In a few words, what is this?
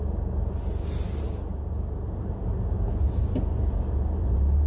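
car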